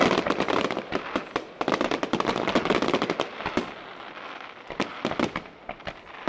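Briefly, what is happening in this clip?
Aerial fireworks display by the Di Candia pyrotechnics firm: a rapid barrage of shell bursts and crackle.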